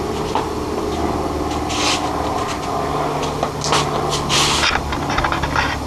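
Steady low hum, with scattered scuffs and knocks from someone moving about close by, the loudest about four and a half seconds in.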